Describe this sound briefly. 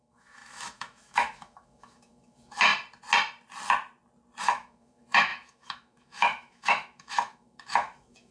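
Chef's knife slicing fresh ginger root on a bamboo cutting board.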